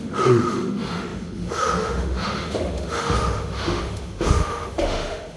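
A man breathing hard and fast from the exertion of climbing many flights of stairs, a breath about every two-thirds of a second, with footfalls on the stair treads.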